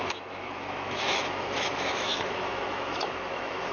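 Hand tap being turned by a socket extension in a stripped bolt hole in a chainsaw's aluminium cylinder, cutting oversize threads for a helicoil. A sharp click, then a few short rasping metal scrapes, and another click near the end, over a steady hum.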